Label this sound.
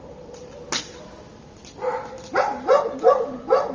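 dog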